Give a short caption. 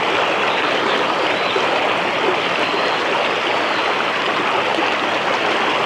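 Shallow stream rushing steadily over rocks.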